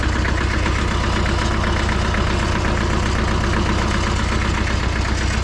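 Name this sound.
tractor engine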